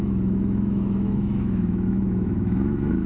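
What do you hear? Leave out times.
ATV engine running at steady revs under way.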